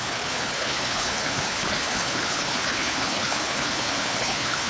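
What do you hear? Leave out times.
Creek water rushing steadily over rocks, an even unbroken hiss of running water.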